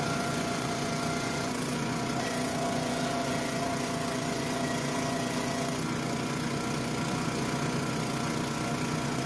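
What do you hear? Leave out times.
Small gasoline engine of a Countyline log splitter running steadily.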